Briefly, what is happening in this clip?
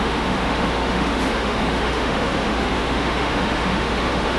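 Steady room tone: an even hiss over a faint low hum.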